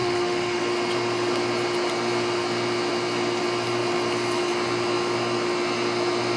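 Steady hum with one constant tone over an even hiss, unchanging throughout.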